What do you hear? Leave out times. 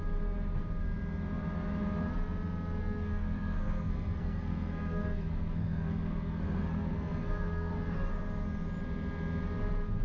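Takeuchi excavator's diesel engine and hydraulics running steadily under load, heard from inside the cab, while the boom and bucket dig and swing a load of dirt. The steady whining tones shift a little as the machine works.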